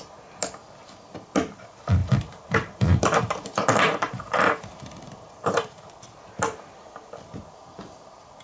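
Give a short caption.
K'nex plastic rods and connectors clicking and snapping together as they are handled and pushed into place: irregular sharp clicks, with a few louder snaps.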